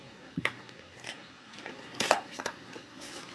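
Plastic toy packaging being torn open and handled: irregular crinkles and crackles, loudest about two seconds in and again near the end.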